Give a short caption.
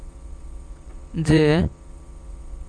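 Steady electrical mains hum on the recording.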